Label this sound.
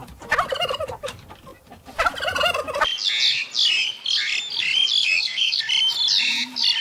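turkey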